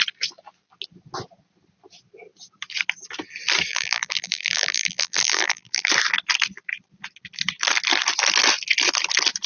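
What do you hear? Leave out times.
Foil trading-card pack wrappers from 2021 Panini Mosaic retail packs crinkling and tearing open by hand as the cards are pulled out. The sound comes in bursts.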